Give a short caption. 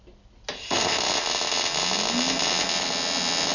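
AC TIG welding arc on aluminium, set to 80 Hz.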